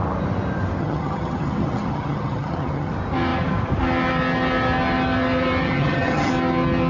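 Rain and city background noise, joined about three and a half seconds in by a steady, unwavering hum from an engine or machine that holds the same pitch throughout.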